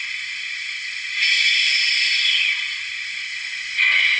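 Hissing from a DCC sound-fitted OO gauge model locomotive's small onboard speaker: a steady thin hiss that swells for about a second from one and a half seconds in, then a sharp louder hiss near the end.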